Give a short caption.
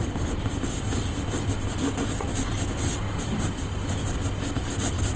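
Graphite pencil scratching across paper in clusters of quick, short sketching strokes, over a steady low hum.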